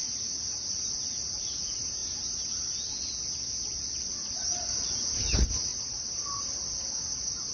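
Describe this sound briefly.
Steady, high-pitched drone of insects.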